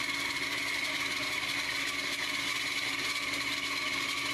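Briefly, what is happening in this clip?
Bandsaw running steadily with its 3/8-inch blade crosscutting through a dry log, a constant motor hum under a higher whine from the cut.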